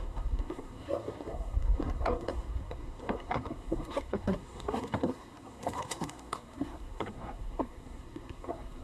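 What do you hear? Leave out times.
Plastic front bumper cover of a Nissan 350Z being worked loose from the car by hand, giving irregular clicks, knocks and creaks of the plastic as it comes away from its clips and the wheel-arch lining.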